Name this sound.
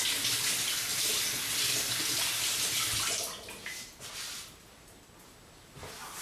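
water tap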